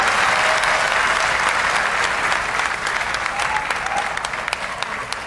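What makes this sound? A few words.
audience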